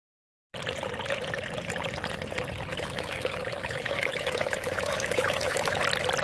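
Water running in a steady stream with a fine crackle, starting abruptly about a second in.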